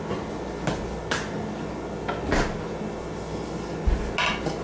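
A few light clicks and taps, the sharpest about two and a half seconds in, as a plastic measuring cup is handled and tipped against a glass bowl to pour in sago starch, with a short scrape near the end.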